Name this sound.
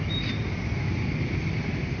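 motorbike traffic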